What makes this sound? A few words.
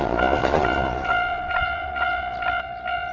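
crossing bell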